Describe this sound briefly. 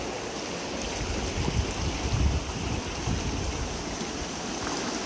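Water rushing steadily in a small, shallow stream channel.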